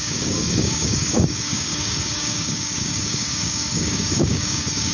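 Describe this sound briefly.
Steady loud hiss over a constant mechanical hum, with low rumbles now and then.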